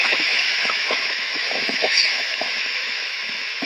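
Steady rushing hiss of a landscape waterfall, with faint scattered rustling and handling noises over it.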